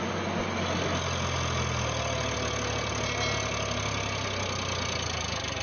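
Eicher 551 tractor's three-cylinder diesel engine running steadily under load as the tractor, stuck in deep paddy-field mud, crawls forward on its cage wheels.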